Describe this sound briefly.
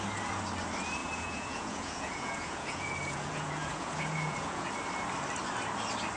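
Animal eating dry kibble from a stainless steel bowl: a few scattered sharp crunches or clinks over a steady hiss, with many short high chirps throughout.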